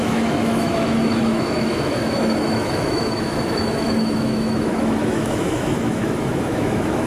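Alstom Metropolis metro train running into a station and slowing to a stop, a steady loud rumble with a hum under it. A thin high whine runs over the rumble and stops a little past halfway through.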